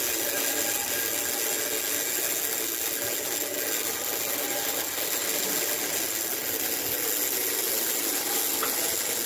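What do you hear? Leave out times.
A welding arc hissing steadily during confined-space welding.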